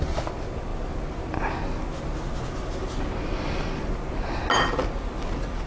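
Soft handling sounds of sugar being poured from a measuring cup into a plastic mixing bowl, with one sharp, ringing clink of the cup about two-thirds of the way through and a couple of lighter clicks near the end.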